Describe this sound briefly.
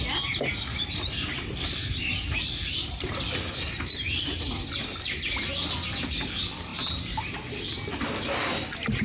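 Birds chirping around a slowly moving wooden rowboat on a river, with water lapping at the hull. Irregular wooden knocks come from the boat.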